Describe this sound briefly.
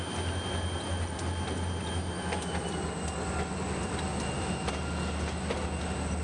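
Pan Am Railways diesel freight locomotives working hard under load as they pass close by, with a heavy steady low engine rumble and a high whine.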